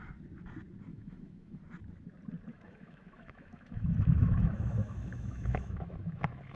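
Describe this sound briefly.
Scuba regulator breathing heard underwater.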